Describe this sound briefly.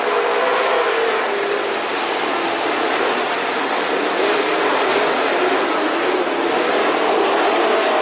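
Engines of a field of dirt late model race cars running at racing speed in a pack, a loud, dense, steady engine din.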